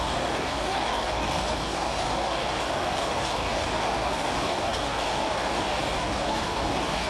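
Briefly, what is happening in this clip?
Automatic bus wash running: vertical rotating brushes scrubbing along a minibus's body with water spraying, a steady rushing wash noise over a low machine rumble.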